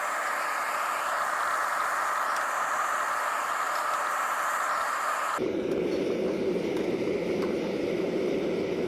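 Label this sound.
forge and grinder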